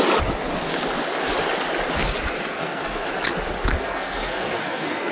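Creek water running steadily, with two short, sharp clicks a little past halfway through.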